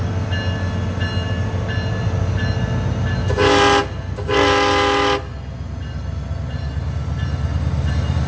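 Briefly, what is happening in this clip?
SunRail MP32PH-Q diesel locomotive sounding its horn as it approaches a grade crossing: two blasts.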